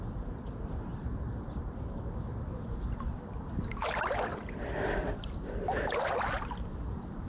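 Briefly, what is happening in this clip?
A swimmer's strokes stirring the water right at the microphone.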